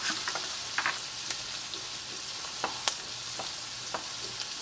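Sliced sausages sizzling steadily as they brown in butter in a frying pan, with a few scattered sharp taps.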